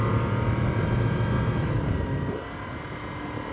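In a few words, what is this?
outboard motor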